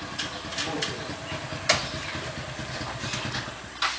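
A motorcycle engine running at idle, a steady rapid low pulsing, with a single sharp click about two seconds in.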